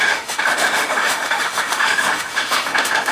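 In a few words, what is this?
charcoal briquettes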